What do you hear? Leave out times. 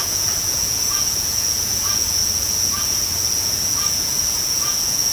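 Night insect chorus: crickets trilling in one steady high-pitched band.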